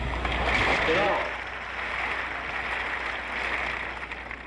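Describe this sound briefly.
Tennis rally.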